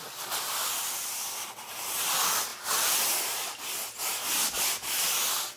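A cloth rag wiped in long strokes over the camper's painted aluminium composite side panel: a rubbing hiss that rises and falls with each stroke, about once a second.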